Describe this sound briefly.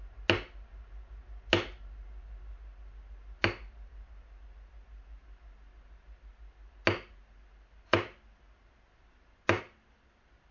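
A mallet striking a thin flat punch on tooling leather, stamping a line into the design.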